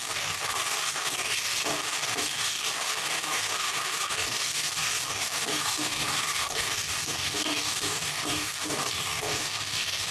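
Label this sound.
frying food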